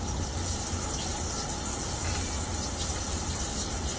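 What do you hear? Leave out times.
Steady background hiss over a low hum, with a few faint clicks here and there.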